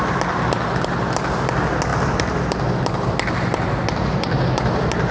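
Spectators clapping in a steady rhythm, about three claps a second, over a low hall murmur. A held shout trails off at the start.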